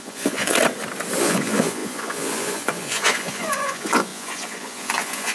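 Scattered clicks and knocks of hands handling a car seat's frame and its plastic wiring plug, the loudest about a second in and again near four seconds in.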